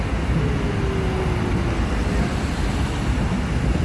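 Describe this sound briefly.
Steady traffic noise from a line of cars driving slowly past, engines and tyres.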